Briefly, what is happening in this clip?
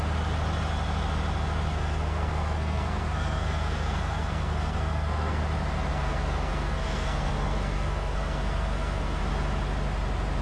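Cessna 172's Continental O-300 six-cylinder engine and propeller droning steadily inside the cockpit.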